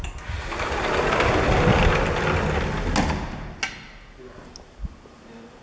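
A sliding door rolling along its track with a rumbling swell, ending in a sharp knock as it shuts and a second click just after.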